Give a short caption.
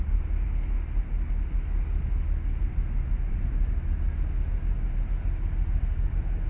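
Steady low hum of a passing cement carrier's engine, mixed with wind buffeting the microphone and a hiss of water.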